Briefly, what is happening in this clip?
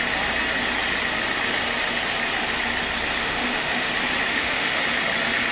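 Band sawmill running steadily, an even machine noise that neither rises nor falls.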